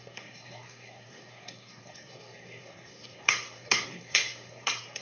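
Metal cutlery clinking against dinner plates: four sharp clinks in quick succession about three and a half seconds in, over a low steady hum.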